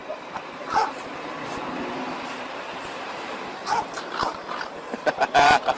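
Small dog barking and yipping in short separate bursts at a cat on the other side of the glass, with the loudest and longest bark near the end.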